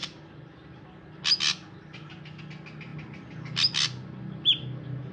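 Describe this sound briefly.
Ashy drongo calling in irregular bursts: short clear whistled notes mixed with harsh rasping calls and a few curved whistles.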